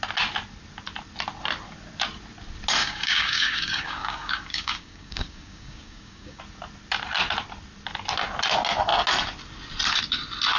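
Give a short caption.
Marbles rolling and clattering along a plastic marble run and its steel rails: irregular runs of rapid clicks and rattles.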